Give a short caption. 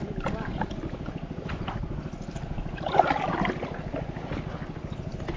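Wooden canoe paddle dipping and pulling through river water, with splashing and dripping from the blade, over a steady low rumble.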